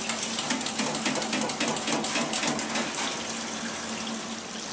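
Tempura-battered shrimp deep-frying in a commercial fryer: the oil sizzling and crackling steadily.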